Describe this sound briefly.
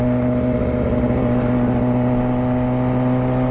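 2006 Suzuki GSX-R 600's inline-four engine running under way.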